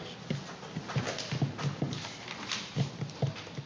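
Irregular light knocks and clacks, several a second, with faint murmured voices.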